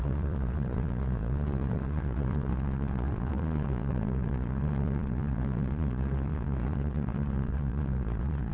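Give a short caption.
Light single-engine propeller aeroplane in flight: the engine and propeller drone steadily, mixed with a heavy rush of wind over a camera mounted under the wing.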